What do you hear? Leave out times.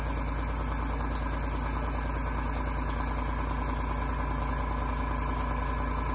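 Airbrush air compressor running steadily with a low hum.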